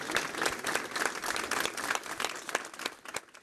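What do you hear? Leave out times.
A small crowd applauding, dense hand claps that thin out and fade.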